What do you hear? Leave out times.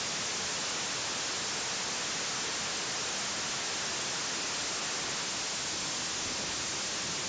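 Rushing white water of creek cascades and a waterfall running at high water, a loud, steady hiss that never lets up.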